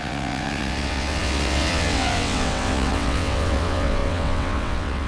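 A car driving past on a nearby road: engine and tyre noise build to a peak about one and a half seconds in with the engine pitch falling, then a low engine rumble carries on and drops away at the end.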